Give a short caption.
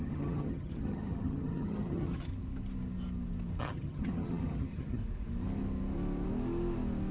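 V8-swapped Mazda MX-5's engine revving up and falling back again and again as the car is driven hard, heard from inside the car. A few short sharp knocks come through the engine sound.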